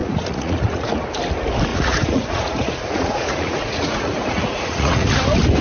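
Wind buffeting the microphone over choppy lake water lapping and splashing, with a stronger gust near the end.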